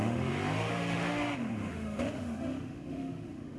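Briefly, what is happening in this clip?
Kawasaki Brute Force 750 ATV's V-twin engine through a Muzzy aftermarket exhaust, revved hard in repeated bursts, its pitch rising and falling under load in water and mud. Three main bursts of throttle.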